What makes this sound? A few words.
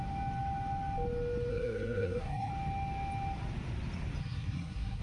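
crossing alarm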